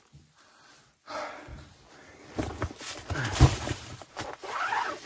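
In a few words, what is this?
breathing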